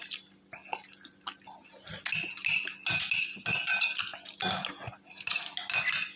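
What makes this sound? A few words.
spoon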